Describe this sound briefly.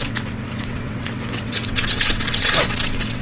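Trading card pack wrappers crinkling and tearing as packs are ripped open and the cards handled.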